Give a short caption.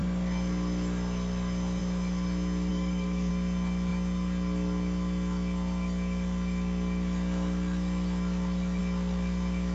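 Steady electrical mains hum, a constant buzz made of several stacked tones, with nothing else heard over it.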